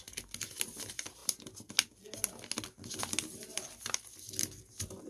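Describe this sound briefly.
Origami paper (colored craft paper) crinkling and crackling as it is folded and creased flat by hand, in many quick crisp rustles.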